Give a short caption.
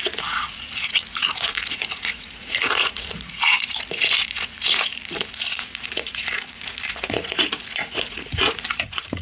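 Close-up eating sounds of crispy fried chicken: crunchy bites into the coated crust and chewing.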